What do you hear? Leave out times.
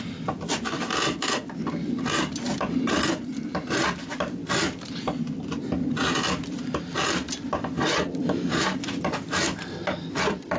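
Gouge cutting into a spruce cello top while roughing out the arching.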